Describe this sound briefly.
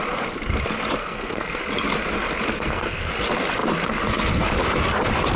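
Mountain bike riding fast down a rough trail: a steady rush of wind and tyre noise, with a constant patter of rattles and knocks from the bike over rocks and roots.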